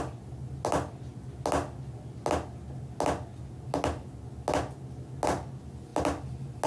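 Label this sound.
tapping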